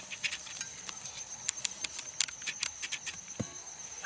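Crickets chirping in a steady high trill, with scattered clicks and rustling of soil as a snake is grabbed and handled, and one sharp knock about three and a half seconds in.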